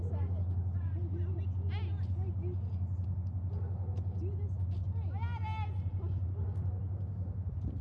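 A steady low engine hum, unchanging in level, with faint distant voices over it.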